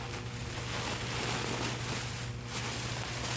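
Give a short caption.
Irregular rustling and crinkling as gloved hands dig through loose soil, dry stalks and black plastic mulch to pull up Chinese artichoke tubers. A faint steady low hum runs underneath.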